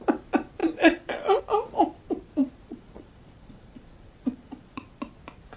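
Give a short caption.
A man's stifled, breathy laughter.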